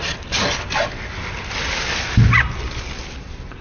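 Plastic wrapping rustling and a single low thump about halfway through as a small gasoline engine is handled and turned around on a workbench.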